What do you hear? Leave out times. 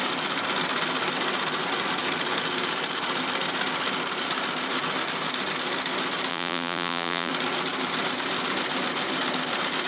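Warner & Swasey servo pindrafter running at a steady working speed as it drafts wool sliver: a fast, even mechanical clatter from the pin head's bars, with no change in pace.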